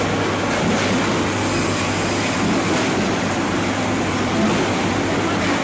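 Double-motor spindleless rotary veneer lathe running, peeling a rubberwood log into veneer: a steady low hum under dense, even mechanical noise.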